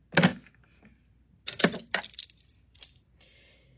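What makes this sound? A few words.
toy washing machine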